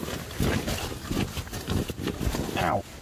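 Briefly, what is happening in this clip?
A German shepherd clambering across sleeping bags and out of a small nylon backpacking tent: irregular rustling, scraping and soft knocks of fabric and paws.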